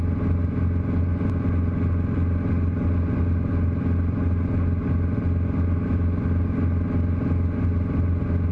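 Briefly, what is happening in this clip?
Cabin noise of a Guimbal Cabri G2 helicopter in steady cruise: its Lycoming four-cylinder piston engine and rotor make a loud, steady low drone with a fast, even throb, unchanging throughout.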